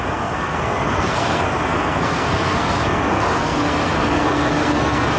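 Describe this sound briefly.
Steady rushing roar of a large lake fountain's water jets falling back onto the water, heard from across the lake.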